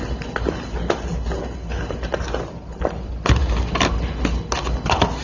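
White slime squished and pulled by hand in a clear plastic tub, giving irregular sticky clicks and pops.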